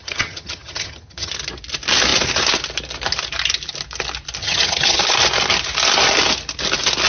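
Clear plastic wrap crinkling as it is peeled off a spiral-bound paper planner, in irregular crackles that grow louder from about two seconds in.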